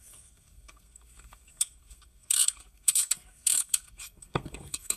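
Ratchet wrench with a 19 mm socket clicking in several short bursts as it is worked back and forth on a car's oil drain plug that is stuck tight and won't turn easily.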